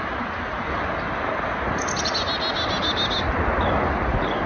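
A small songbird sings one rapid trill of evenly repeated high notes, starting about two seconds in and lasting about a second and a half. Under it runs the faint, steady rush of a flowing river.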